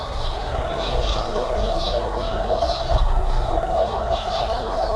Sidi Bou Amar, Marrakesch, Marokko - ambience, prayer call, howl
yard ambience, prayer calls from nearby and distant mosques, dogs start to howl
(Sony D50, DPA4060)
Marrakesh, Morocco